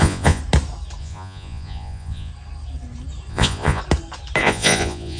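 Sharp knocks of a hard object being struck: three quick strikes, then a burst of about six more some three seconds later.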